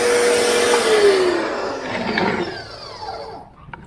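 Kawasaki HPW 220 pressure washer's motor and pump running with a steady hum, then spinning down: about a second in the hum drops in pitch and the sound fades out toward the end.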